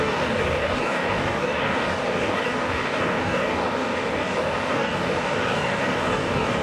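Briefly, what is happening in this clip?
Small tracked rice combine harvester running steadily, its engine and threshing machinery holding an even, constant pitch as it unloads grain.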